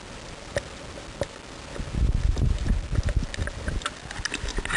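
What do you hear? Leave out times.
Seawater sloshing and churning around a camera as it is lifted out of shallow reef water. A couple of sharp clicks come first.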